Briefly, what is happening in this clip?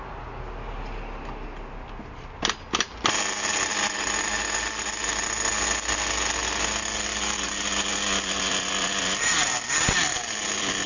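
Nitro engine of a Hot Bodies Lightning 10 RC car starting.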